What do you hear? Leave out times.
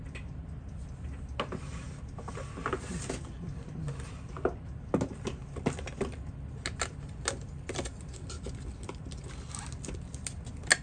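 Scattered light clicks and taps at irregular intervals over a steady low hum.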